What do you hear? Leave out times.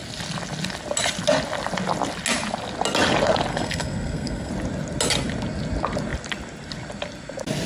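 Metal ladle stirring ivy gourd leaves and pork in broth in an aluminium pot.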